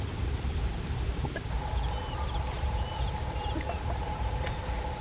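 Open-field ambience: a steady high insect drone over a low rumble, with a few short bird chirps in the middle and a steady mid-pitched hum that comes in about a third of the way through.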